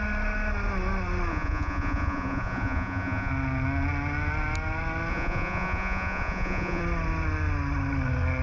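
A 125 cc two-stroke TAG kart engine at racing speed, heard onboard. Its note drops as the driver lifts about a second in, climbs steadily for several seconds, dips again about seven seconds in, then starts climbing again near the end.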